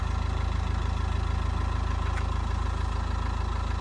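A vehicle engine idling with a steady low rumble, with a faint click about two and a half seconds in.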